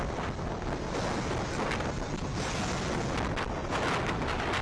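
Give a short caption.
Continuous loud rushing rumble of a debris flow, a mass of rocks and mud grinding down a mountain channel, mixed with wind buffeting the microphone.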